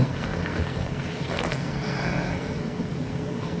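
Milk being poured from a glass into a bowl of flour, a faint soft liquid pour over quiet room tone.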